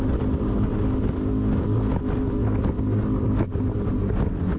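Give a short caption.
Mercury 6 hp short-shaft outboard motor on a small skiff, speeding up.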